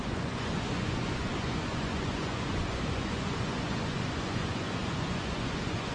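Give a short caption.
Waterfall: falling water rushing in a steady, even hiss.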